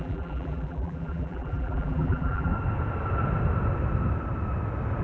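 Jet airliner passing close by: a loud low rumble with a high engine whine that slowly falls in pitch, growing louder partway through.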